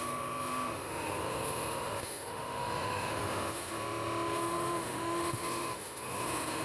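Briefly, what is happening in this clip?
Backpack brush cutter's small engine running while mowing grass.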